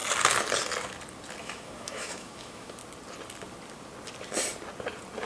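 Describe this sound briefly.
Biting and chewing a piece of spicy fried chicken dipped in gravy: crisp crunches of the fried skin and wet chewing. A handful of louder crunches are spread through it.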